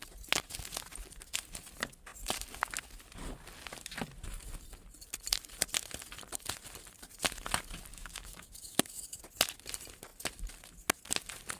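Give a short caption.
Blocks of dyed gym chalk crushed and crumbled by hand into powder, sped up: a dense, irregular run of dry crackles and crunches over soft powdery rubbing.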